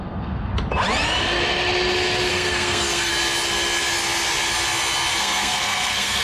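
Cordless circular saw spinning up about a second in, then running with a steady high whine as it crosscuts a wooden board.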